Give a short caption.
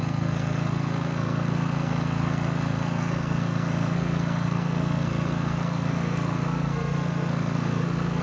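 Mollar GX200 6.5 hp single-cylinder four-stroke engine, fed LPG through a homemade gas carburettor while its gas and air setting is being adjusted.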